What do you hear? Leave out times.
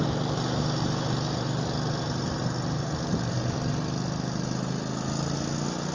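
Landmaster LM650 UTV's 653 cc engine idling.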